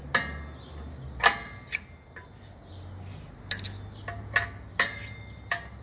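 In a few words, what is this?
brake adjuster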